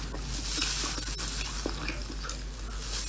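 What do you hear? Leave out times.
Close-up chewing, biting and tearing of a whole cooked octopus handled with plastic-gloved hands: many small wet clicks over a steady hiss and a constant low hum.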